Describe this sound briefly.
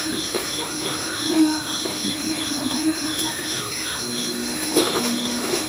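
Crisp hollow pani puri shells being cracked open with a fingertip.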